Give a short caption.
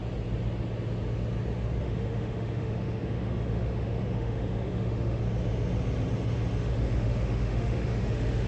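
Class 60 diesel locomotive's Mirrlees engine running as it hauls a freight train, a steady low drone growing gradually louder as it approaches.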